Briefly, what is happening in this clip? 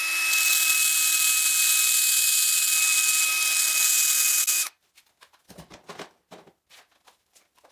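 Handheld rotary power tool spinning an abrasive wheel against the steel of an old adjustable wrench, grinding and polishing off rust.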